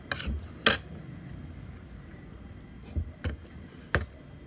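About five short, sharp clinks and knocks of a spoon and hands against a plate while eating a meal of rice, the loudest about a second in, over a faint steady background hum.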